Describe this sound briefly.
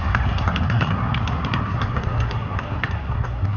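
Liquid pouring and dripping, with many small clicks and knocks.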